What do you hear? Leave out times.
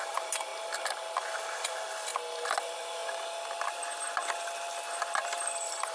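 Kitchen tap water running steadily into the sink while the sink is scrubbed with a sponge, with scattered sharp knocks and clicks, a handful of them loud, from things touching the sink.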